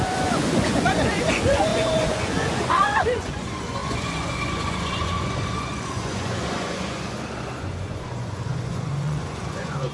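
Surf washing up on a beach with people calling out over it; about three and a half seconds in this gives way to a steady low hum of a vehicle engine running.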